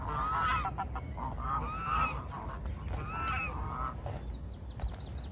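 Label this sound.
goose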